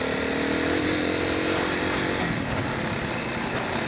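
Off-road motorcycle engine running under way on a dirt track, its note rising slightly about a second in and easing off about halfway through, over a steady rush of wind and ground noise.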